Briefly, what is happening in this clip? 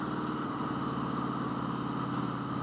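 M3A1 Stuart light tank's engine running under load with its tracks rolling as it drives over a field.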